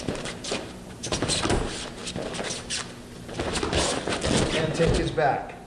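Shoes stepping and scuffing on foam grappling mats and bodies thudding together during a body-tackle takedown drill. It comes as a series of short thuds, the loudest about four and a half seconds in.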